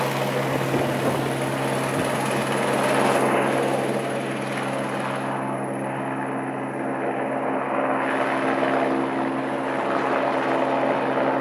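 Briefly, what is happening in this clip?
Eurocopter AS350 B3e Écureuil single-turbine helicopter taking off.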